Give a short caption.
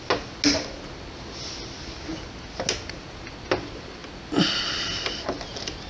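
Small metal clicks and clinks from a Willcox & Gibbs automatic tension assembly and a small hand tool as the stuck tension is pried at.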